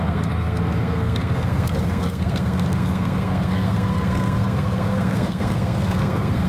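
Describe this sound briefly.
Steady engine and road noise inside a moving vehicle's cabin: a deep, even rumble with a faint whine that drifts slowly in pitch.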